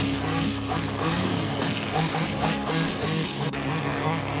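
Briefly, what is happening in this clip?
Petrol string trimmer running steadily and cutting grass, its whine wavering up and down again and again.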